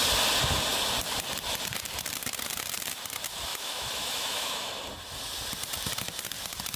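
Small category 1 ground fountain firework spraying sparks with a steady hiss, which turns into dense crackling from about a second in.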